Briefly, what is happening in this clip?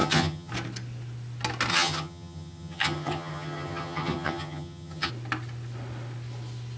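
Scattered clicks and knocks of a home hi-fi stack's CD tray being loaded and its front-panel buttons pressed, over a steady low hum.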